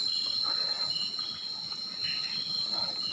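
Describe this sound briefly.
Night insect chorus.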